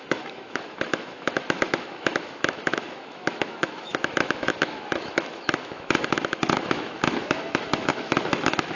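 Fireworks display: a rapid, irregular string of bangs and reports, several a second, going on without a break.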